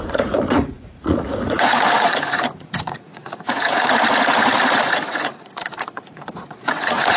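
Electric sewing machine running a straight stitch in three short runs of one to two seconds each, with brief pauses between: backstitching at the start of a seam, then sewing on.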